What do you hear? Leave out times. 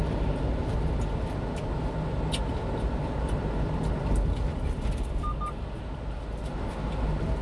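Steady low rumble of engine and road noise inside a small truck's cab cruising at highway speed.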